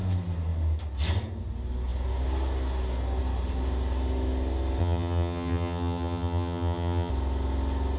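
Bomber race car's engine heard from inside the stripped cockpit, running hard on the oval. About half a second in, the engine note dips briefly with a short sharp noise, then climbs and holds steady under throttle.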